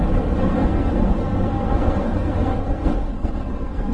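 Triumph Speed Triple 1050's three-cylinder engine with Arrow exhaust, running at a steady cruising speed. Its steady note sits over low wind rush on the microphone.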